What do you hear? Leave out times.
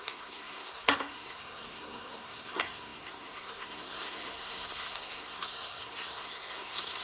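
Raw chicken pieces sizzling as they fry in a non-stick kadai with onions and ginger-garlic paste.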